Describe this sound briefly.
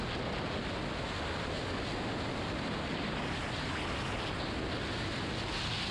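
Snowmobile running steadily at speed, its engine drone mixed with heavy wind noise on the microphone.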